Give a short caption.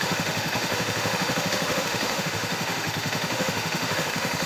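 Air-cooled single-cylinder four-stroke engine of a 2004 Kawasaki Bayou ATV idling steadily, heard close up. The owner hears a light knock or slapping at idle that he cannot tell apart from the engine's normal high-compression sound or a fault; the timing chain is snug and the timing is set.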